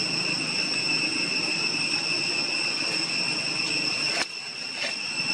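Steady high-pitched insect drone of several held tones, with a short click about four seconds in.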